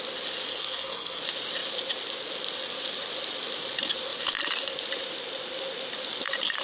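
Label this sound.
underwater camera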